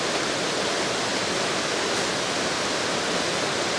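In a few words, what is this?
ambient noise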